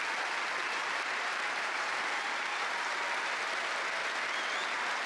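Large stadium crowd applauding steadily, a dense, unbroken wash of clapping from thousands of spectators, heard from among them in the stands.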